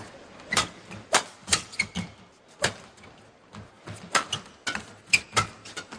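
Badminton rackets striking the shuttlecock again and again in a fast doubles rally: sharp, irregular hits, often less than half a second apart.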